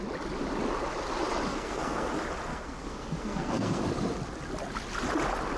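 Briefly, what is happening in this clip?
Sea waves washing and breaking: a rush of water that swells and fades.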